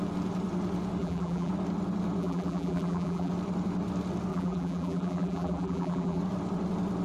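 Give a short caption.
Spice masala frying in oil in a nonstick pan, a soft sizzle under a steady low mechanical hum.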